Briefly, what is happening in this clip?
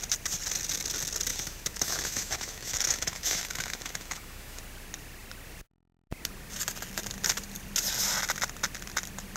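Moose at a salt lick.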